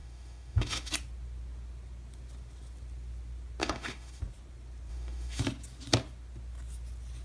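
Small handling clicks and scrapes from a Sharpie marker, a quarter and a plastic gift card being picked up and set down: short clusters about a second in, at about four seconds and twice near six seconds, over a steady low hum.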